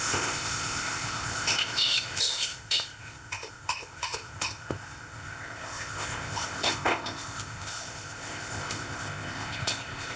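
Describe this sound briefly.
Ground mustard-greens saag going into hot masala paste in an aluminium kadhai and sizzling, while a spoon knocks and scrapes against the metal pot as it is stirred in.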